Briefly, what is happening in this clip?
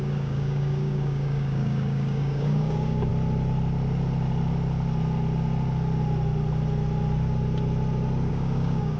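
2021 Honda Rancher 420 ATV's single-cylinder engine running steadily under load while climbing a steep trail, its pitch stepping slightly up and down.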